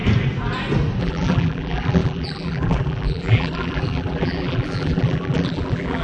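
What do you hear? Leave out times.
A basketball bouncing on a gym floor again and again, with a steady background of chatter from players and spectators.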